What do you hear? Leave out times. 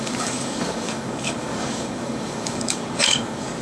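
Aluminium handle tubes and plastic fittings of a Swivel Sweeper being handled and taken apart: scattered light clicks and taps, with a handful of sharper, louder clicks.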